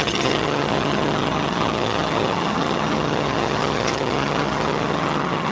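Four-stroke walk-behind petrol lawn mower running steadily while mowing grass: a loud, even engine hum that starts abruptly.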